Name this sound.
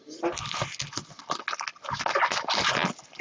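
plastic wrap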